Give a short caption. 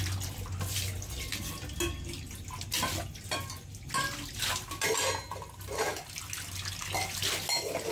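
Tap water running over stainless steel vessels as they are rinsed by hand.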